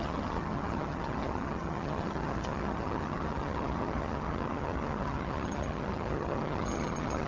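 Steady rush of river current running over shallow rocky riffles.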